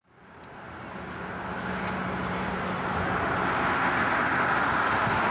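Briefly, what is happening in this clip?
Road traffic.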